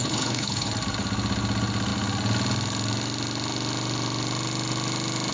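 Honda CG125's air-cooled single-cylinder pushrod engine idling steadily, picked up by a microphone held right against the cylinder head, so the mechanical top-end clatter is prominent. This is the cam noise that owners of the 2022 model complain of, which the mechanic traces to a vibrating cam pin.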